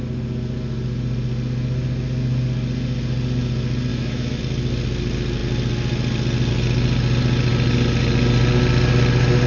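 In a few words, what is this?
lawn mower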